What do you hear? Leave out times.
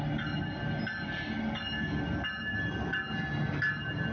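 GEU-40 diesel-electric locomotive passing close.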